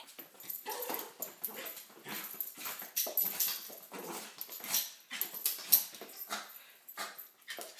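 West Highland white terrier puppy making small whimpering, yipping noises while thrashing a toy. A busy run of quick slaps and knocks thins out near the end.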